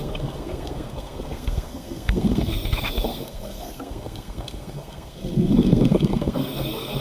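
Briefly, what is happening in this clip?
Scuba diver breathing through a regulator underwater.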